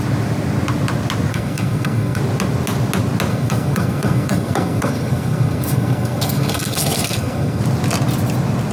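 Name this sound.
tool knocking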